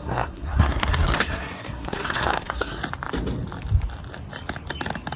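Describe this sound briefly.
White Nike Air Force 1 sneakers grinding and twisting on mashed banana on concrete: irregular squishing and gritty scraping from the rubber soles, coming in several bouts.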